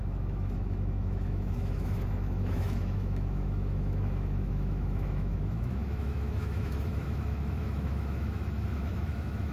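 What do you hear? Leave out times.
Bus engine heard from on board, idling steadily.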